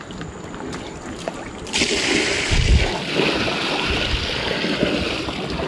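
Water splashing and gushing onto the ground as it is sluiced over muddy stone steps to rinse them. It starts suddenly about two seconds in, runs for about four seconds, and ends with a thump.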